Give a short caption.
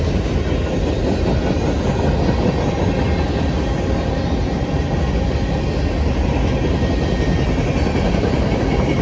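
Freight cars of a mixed manifest train rolling past: a steady, loud rumble of steel wheels on the rails.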